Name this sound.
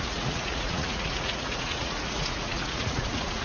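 rain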